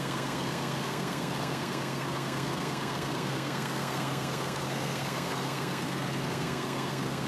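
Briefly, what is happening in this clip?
Helicopter cabin noise in flight: the engine and rotor give a loud, unchanging drone, with a strong low hum under a dense hiss.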